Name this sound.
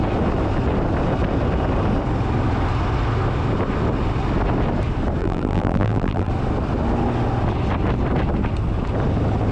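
motorcycle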